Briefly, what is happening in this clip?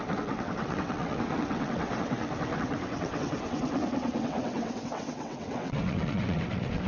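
LMS Royal Scot class three-cylinder 4-6-0 steam locomotive 46100 approaching under steam, growing steadily louder.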